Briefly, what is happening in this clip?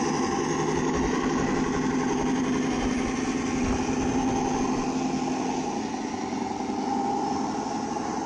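Engine sound of a radio-controlled model Scania T-cab truck, played through its onboard sound module as it drives.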